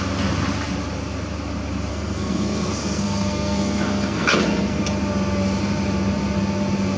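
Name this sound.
excavator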